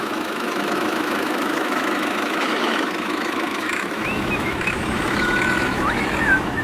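A toy tractor pulling a trailer over sand, with a steady engine-like running sound. A low hum joins about four seconds in, and a few short bird chirps come near the end.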